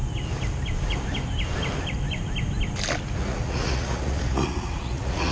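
A bird calling a quick series of short chirps, about five a second, for close to three seconds over steady low outdoor noise, with a sharp knock a little after two and a half seconds in.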